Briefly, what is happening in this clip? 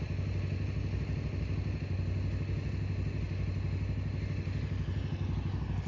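A vehicle engine idling steadily, a low even hum that holds throughout with a couple of brief clicks.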